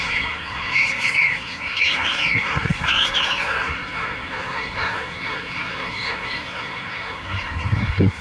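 A king penguin colony: many birds calling at once in a dense chorus of overlapping, wavering calls. Near the end a low rumble rises and there is one sharp knock.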